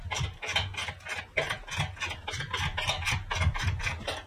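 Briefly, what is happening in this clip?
Ratchet wrench clicking in long runs as the bumper's mounting bolts are loosened, with rubbing and handling of the metal bracket.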